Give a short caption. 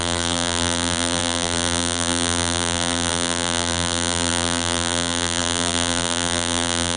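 PKP EP09 electric locomotive standing at the platform, its cooling blowers running: a steady fan-like hum with a few held tones over it.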